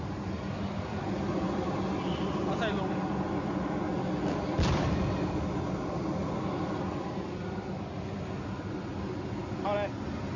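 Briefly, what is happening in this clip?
Steady din of a busy indoor play area: scattered voices over a continuous mechanical hum.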